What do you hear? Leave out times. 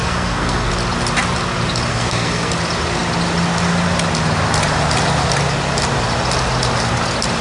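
Steady low hum of an idling motor vehicle, with faint scattered knocks from a bicycle rolling down concrete steps.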